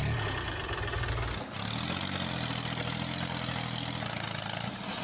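Tractor engine running steadily with a low, throbbing note. Its pitch changes abruptly about half a second in and again about one and a half seconds in, and it dips briefly near the end.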